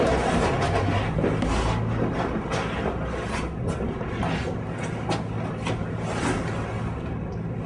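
Irregular light knocks, clicks and rustling in a small room, the sharpest click near the start, fading lower towards the end.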